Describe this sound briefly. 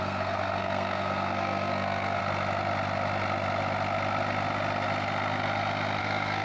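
Swaraj 855 tractor's three-cylinder diesel engine working under load, pulling a tandem disc harrow through tilled soil.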